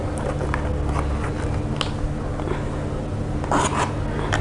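Small cardboard retail box of a wireless mouse being opened by hand: faint rubbing and scraping of cardboard with scattered small taps, and a louder scrape near the end.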